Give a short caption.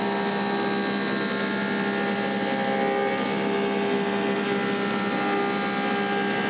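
Woodmaster 725 planer running with a steady machine hum and whine while an elm slab feeds through its cutterhead, planing the cupped slab flat.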